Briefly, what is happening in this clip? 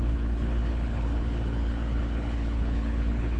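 Motorboat engine running steadily under way: a constant low drone made of several steady tones, over a rush of water along the hull.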